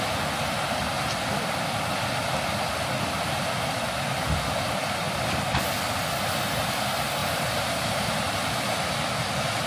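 Steady, even rushing of a river flowing below. About halfway through there is one sharp click.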